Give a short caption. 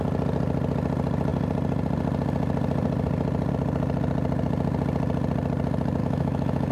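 Motorcycle engine running steadily as the bike rides along a winding road.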